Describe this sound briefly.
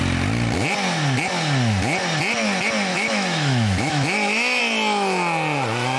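Kawasaki Z750 inline-four through its original silencer.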